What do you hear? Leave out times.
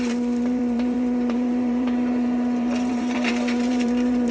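Electric rock salt grinder running with a steady hum, with irregular cracks and crackles of salt being crushed inside the grinding chamber.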